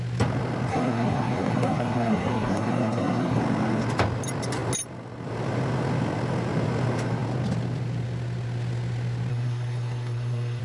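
Metal lathe running steadily with a low motor and gearbox hum while a single-point tool cuts a coarse thread on a steel round bar, with a few light clicks.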